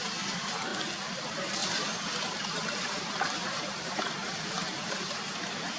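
Steady outdoor background hiss with a few faint scattered ticks and rustles.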